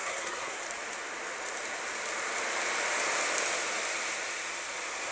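Ocean drum: beads rolling across the drumhead in a wave-like wash that swells about two and a half seconds in and eases off again.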